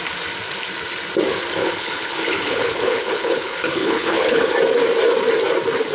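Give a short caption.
Ginger-garlic paste and ground onion sizzling in hot oil in a steel pot, stirred with a metal spoon that scrapes and clicks against the pot now and then.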